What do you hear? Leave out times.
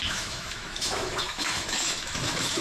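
Boots splashing and sloshing through shallow running water in a cave stream passage, with scattered knocks and clinks of hands and gear against the rock.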